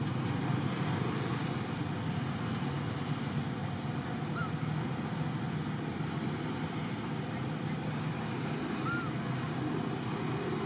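Steady low background rumble with two brief, faint chirps about four seconds apart.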